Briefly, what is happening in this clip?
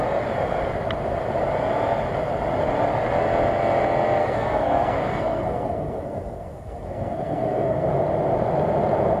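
Off-road 4x4 engines at work.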